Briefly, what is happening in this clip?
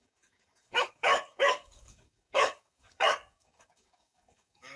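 A dog barking: two single sharp barks.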